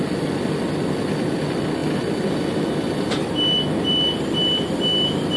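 Inside a train at a station, a steady cabin hum runs throughout. A click comes just before three and a half seconds in, and then the door warning beeps start: a steady high beep repeated about twice a second.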